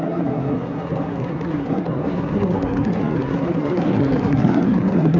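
Roar of an Atlas V rocket in powered ascent, its RD-180 main engine and two solid rocket boosters firing. A steady low rumble with a crackle, growing gradually louder toward the end.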